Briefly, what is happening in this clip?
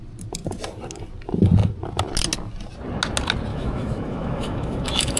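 Hand work with tools and small metal parts: scattered clicks, knocks and metallic rattles at irregular intervals.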